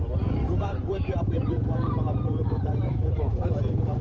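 Men talking over background crowd chatter, with a steady low rumble underneath.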